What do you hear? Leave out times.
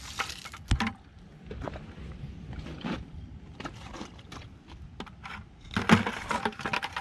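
Scattered light clicks, taps and scrapes from a white plastic bucket being handled by its wire handle.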